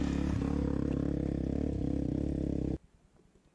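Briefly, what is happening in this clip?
Honda CRF250 trail bike's single-cylinder engine running on a rocky track, growing louder as the bike approaches.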